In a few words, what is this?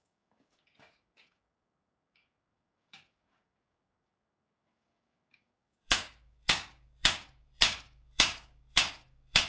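hammer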